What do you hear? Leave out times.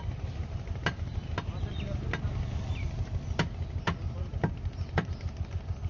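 Butcher's cleaver chopping beef on a wooden log chopping block.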